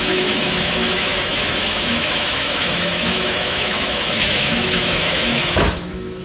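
Kitchen tap running into a stainless steel sink, water splashing over asparagus spears as they are rinsed, a steady rush. Near the end there is a sharp thump and the water cuts off.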